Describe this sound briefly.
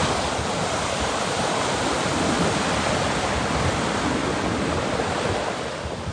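Ocean surf breaking and washing up a sandy beach.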